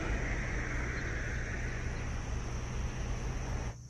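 Outdoor roadside noise: a steady low rumble and hiss, with a brighter rushing sound that fades away over the first two seconds.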